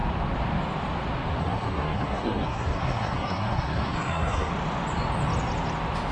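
Steady rumble of wind on the microphone. Faint high chirps of small birds come in about two seconds in and run to near the end.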